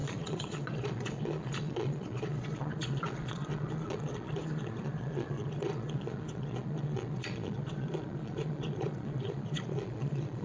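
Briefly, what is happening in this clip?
Close-up mouth sounds of a person chewing and biting on spicy instant noodles and firm petai beans, with small clicks of a spoon and chopsticks against the bowl.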